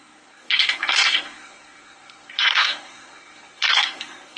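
Paper pages of a hardcover picture book being flipped by hand: three short papery rustles, the first about a second in and the last near the end.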